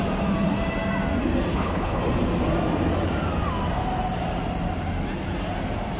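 Steady low rumble of a big spinning amusement ride running, the Riddler Revolution's ring-shaped gondola in motion, with faint distant voices over it.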